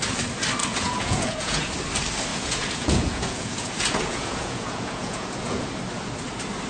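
Stage props being moved by hand during a scene change: shuffling, scuffs, knocks and footsteps, with a loud thump about three seconds in and a smaller one just after.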